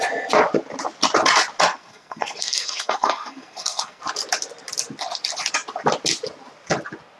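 Plastic wrapping and cardboard packaging of a box of hockey cards crinkling and tearing as it is opened by hand, in irregular short rustles and snaps.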